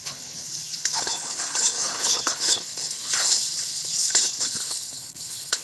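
Meat and spices frying in a kadai, sizzling steadily while a long steel ladle stirs and scrapes the pan with repeated sharp clinks.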